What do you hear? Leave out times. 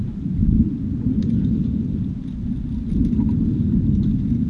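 Wind buffeting the camera microphone on an open boat deck, a steady low rumble that rises and falls, with a few faint clicks and knocks from handled fishing tackle.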